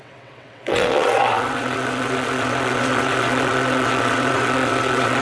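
Jet JJP-12HH 12-inch jointer-planer switched on about half a second in, its motor and helical cutterhead running steadily with no board feeding, then switched off near the end and beginning to spin down.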